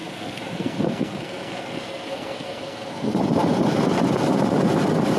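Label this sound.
boat engine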